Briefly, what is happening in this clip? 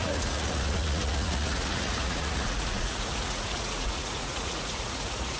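Steady rain falling on a wet street.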